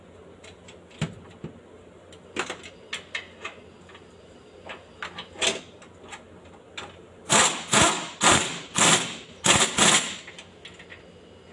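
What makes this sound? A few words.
impact wrench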